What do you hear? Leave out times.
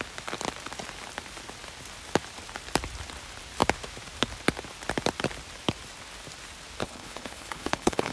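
Heavy rain falling on an umbrella: a steady hiss with many irregular sharp taps of drops striking the canopy.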